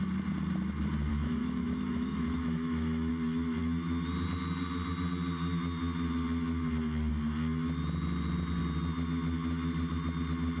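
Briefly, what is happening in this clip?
Multicopter's electric motors and propellers running in flight, a loud, steady drone hum whose pitch wavers with throttle.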